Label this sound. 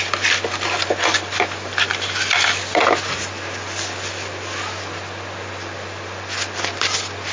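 handling noise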